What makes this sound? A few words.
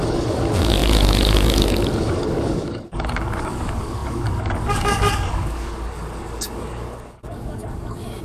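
car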